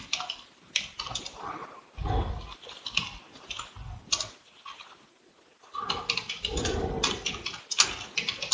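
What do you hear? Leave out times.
Computer keyboard typing: fast runs of keystrokes broken by short pauses, faint, with a few dull low knocks among them.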